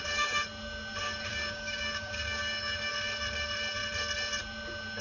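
Desktop CNC mill spindle whining steadily while a 0.2 mm conical engraving bit cuts aluminium. A hissy cutting noise rides over the whine and drops out twice for about half a second.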